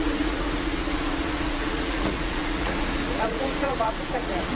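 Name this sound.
convertible top motor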